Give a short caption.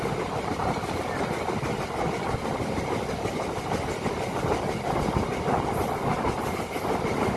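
Passenger train running at speed: the steady rumble and rattle of steel wheels on the rails, with occasional clatter over the track.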